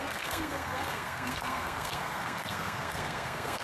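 Footsteps on a dirt forest trail while walking, short scuffs of shoes on the path every half second or so over a steady outdoor hiss.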